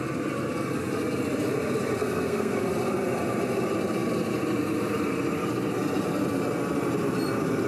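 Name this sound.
flame weeder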